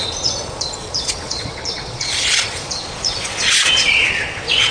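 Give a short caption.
Woodland birds singing, with chirps and rapid trills.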